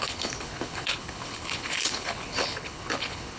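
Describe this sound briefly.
Close-miked eating sounds: chewing and biting on mouthfuls of rice and spicy shrimp, with many scattered sharp clicks and smacks.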